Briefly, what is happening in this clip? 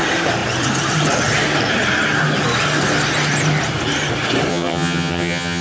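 Electric 1/10-scale RC buggies racing on clay: a dense, steady mix of high motor whine rising and falling as they accelerate and brake, with tire and track noise.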